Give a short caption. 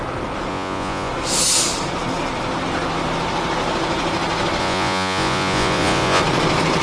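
Road traffic beside a stopped tram.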